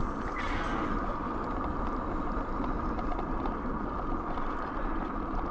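Steady running noise of a small scooter on the move: motor and tyres on the paved campground road, with a constant low rumble.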